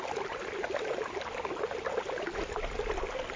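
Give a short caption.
Water pouring steadily through a channel cut in a mud bank into a woven bamboo basket trap, a continuous rush with the patter of many small fish splashing in the flow.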